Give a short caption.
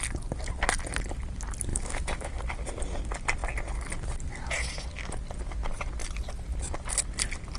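Close-miked chewing and mouth smacks of a person eating a mouthful of noodles and sauced rice paper dumplings, with many short clicks throughout.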